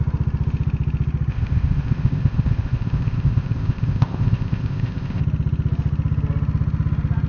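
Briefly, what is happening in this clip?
Bajaj Dominar motorcycle's single-cylinder engine running at low speed as the bike rolls slowly along.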